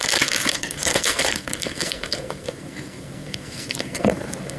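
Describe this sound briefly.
Foil trading-card pack from a 2010 Panini Rookies & Stars football box being torn open and its wrapper crinkled.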